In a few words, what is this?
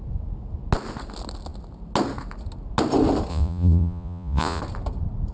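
gunshot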